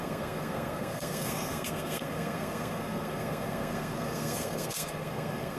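Steady low engine drone with a held low hum, broken by a few light clicks and one sharper click about four and a half seconds in.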